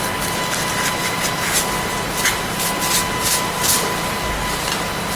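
A cloth wipe rubbed and rustled over a Kirby vacuum motor armature as it is cleaned and handled: a string of short, irregular scuffing strokes.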